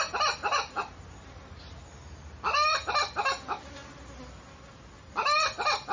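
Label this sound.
chicken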